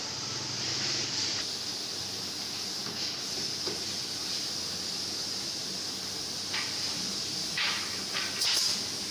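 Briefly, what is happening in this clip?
Pneumatic brad nailer firing brads into the edge of a wooden cabinet panel.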